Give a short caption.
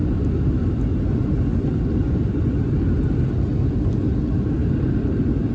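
Steady, loud low rumble inside the cabin of a Boeing 737-700: the CFM56-7B turbofan engines and rushing air under power.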